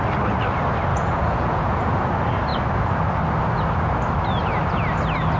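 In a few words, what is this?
bird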